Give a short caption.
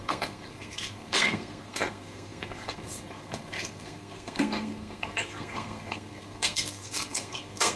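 Eating sounds.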